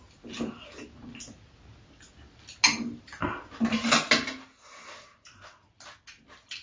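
Metal spoons and chopsticks clinking and scraping against ceramic bowls and a plastic food container while eating: a run of sharp clicks, busiest and loudest about two and a half to four seconds in.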